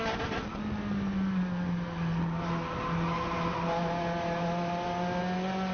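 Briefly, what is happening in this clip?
Spec Racer Ford Gen3's four-cylinder engine at high revs, heard from the cockpit, its note climbing and falling as it is driven hard through the gears.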